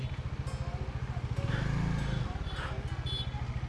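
Kawasaki Z900's inline-four engine with a loud exhaust, running at low revs in an even pulsing beat as the bike creeps along, swelling briefly about two seconds in.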